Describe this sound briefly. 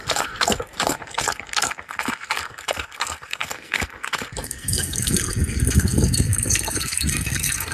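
Water poured from a jug into a funnel, splashing and glugging unevenly.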